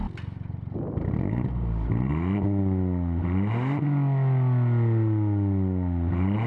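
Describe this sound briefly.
Ford Fiesta ST's 1.5-litre three-cylinder engine free-revving through its twin exhaust tips at a standstill: repeated quick blips of the throttle, each rising sharply and falling back slowly.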